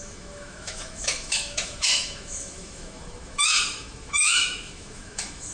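Caged green parakeet calling: a few short, sharp chirps, then two loud, harsh screeches about a second apart.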